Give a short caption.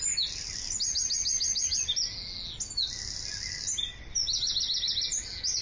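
Birds singing.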